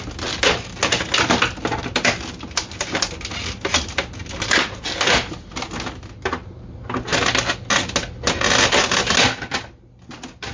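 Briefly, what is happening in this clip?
Hard plastic panels of a Canon Pixma MG6220 inkjet printer clicking, knocking and rattling in quick irregular succession as the scanner top cover is lifted and shifted and a screwdriver pries at the side-cover latch tabs.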